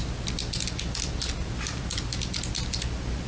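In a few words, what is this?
calculator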